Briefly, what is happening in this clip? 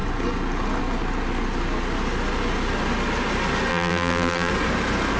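Dynapac CC522 tandem asphalt roller's diesel engine running steadily as the machine rolls over fresh asphalt.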